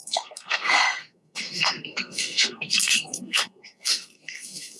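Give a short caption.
Close-miked chewing of crisp fried breaded chicken nuggets: a steady run of sharp crunches.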